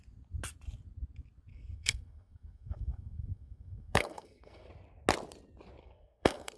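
Three handgun shots about a second apart, each trailed by a short echo, in the second half. Two fainter sharp cracks come earlier, over a low rumble.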